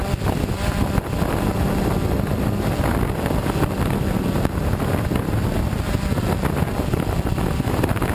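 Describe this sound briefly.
Steady motor drone of the radio-controlled model carrying the camera, its pitch wavering as the throttle changes, with wind rushing over the microphone.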